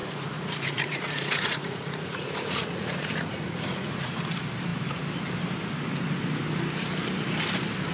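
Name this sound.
dry leaves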